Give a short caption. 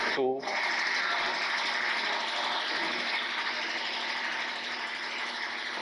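Marker pen scratching across a whiteboard as an expression is written out, a continuous run of writing strokes.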